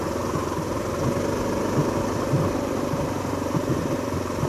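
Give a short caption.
Stock Honda XR650L's air-cooled single-cylinder four-stroke engine running steadily under way on the trail, with a few soft knocks from the bike over rough ground.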